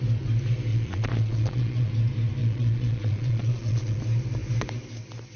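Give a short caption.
1967 Chevrolet Camaro's V8 engine idling steadily with a low, even throb.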